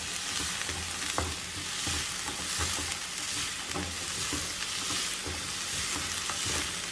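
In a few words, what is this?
frying onions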